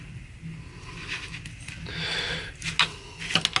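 A watercolour pencil scratching lightly on a plastic model for under a second, then a loud sharp click and a few smaller clicks as wooden pencils are set down and picked up from among the others.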